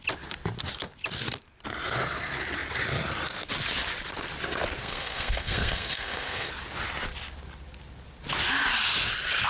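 Scissors snipping plastic packing straps on a cardboard box, a few sharp clicks, followed by cardboard flaps being opened and plastic wrapping rustling and crinkling as the contents are handled.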